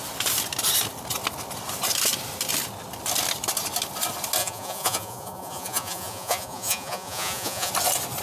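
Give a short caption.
Camp cookware and utensils being handled.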